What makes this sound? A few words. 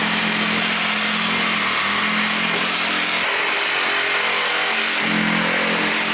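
vacuum cleaner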